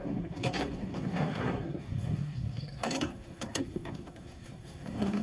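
Ring spanner turning a nut on a bracket bolted to a steel truck cab door, giving sharp metallic clicks, mostly in close pairs, as the spanner is worked.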